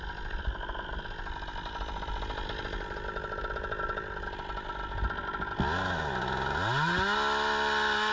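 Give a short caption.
A small engine hums steadily with a low rumble.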